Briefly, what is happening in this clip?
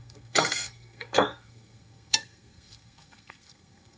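A metal utensil clinking and scraping against a glass baking dish while stirring a marinade, in irregular single clinks and short clusters, over a faint low hum.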